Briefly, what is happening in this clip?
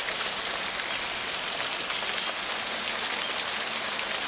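Steady rain falling on a river's surface, a fine patter of drops, over a steady high-pitched buzz.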